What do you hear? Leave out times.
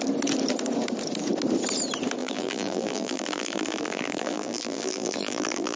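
A metal hand tool digging and scraping into dry, gravelly soil, with earth and small stones crumbling away.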